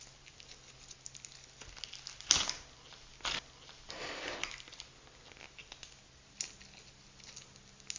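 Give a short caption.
Hands kneading and pulling clear slime mixed with clay and glitter. It makes irregular sticky clicks, pops and short tearing crackles as the slime is pressed and pulled apart.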